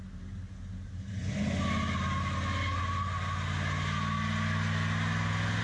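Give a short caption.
1979 Chrysler Cordoba's 360 V8 revving hard while doing burnouts, rear tyres spinning and squealing on the pavement.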